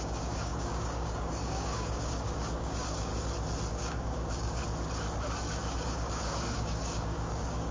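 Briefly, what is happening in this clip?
A large engine running steadily with an even, unchanging hum.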